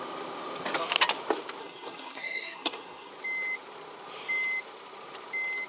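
Nissan Patrol's engine running, heard from inside the cab, with a few knocks about a second in. Then its reversing warning starts beeping, one short beep about once a second, as the vehicle backs away.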